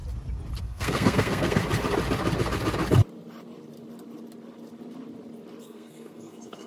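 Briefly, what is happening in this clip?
Handling noise of a plastic spray bottle being filled and mixed.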